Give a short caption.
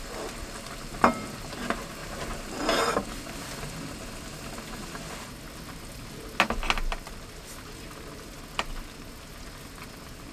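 Metal spoon clinking and scraping against a metal cooking pot and cup as food is dished out, with a dozen or so sharp clinks.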